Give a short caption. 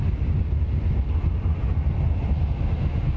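Falcon 9 rocket's nine-engine first stage during ascent, heard as a steady low rumble.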